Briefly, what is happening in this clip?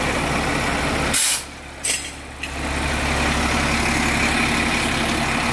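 Diesel engine of an International 4800 drill rig truck running steadily.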